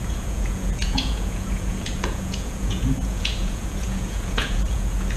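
Eating sounds: scattered small clicks and crackles of fried chicken being picked apart by hand and chewed, about eight in all, over a steady low hum.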